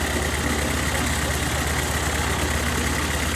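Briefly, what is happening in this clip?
Junkers Ju 52's Pratt & Whitney Wasp nine-cylinder radial engines idling steadily after start-up, a constant low drone.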